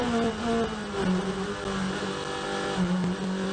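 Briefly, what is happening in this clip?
Race car engine heard from the open cockpit at racing speed.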